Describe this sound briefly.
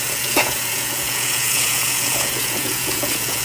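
Teeth being brushed at a bathroom sink.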